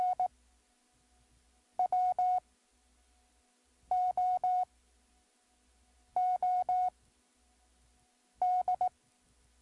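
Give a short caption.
Slow practice Morse code from a training cassette: a single steady beep tone keyed in quick short clusters, one character at a time.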